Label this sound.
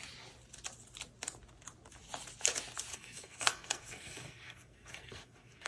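sticker sheet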